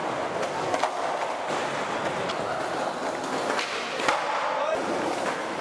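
Skateboard wheels rolling over a tiled concrete floor, with several sharp clacks of the board, the loudest a little past three and a half seconds in.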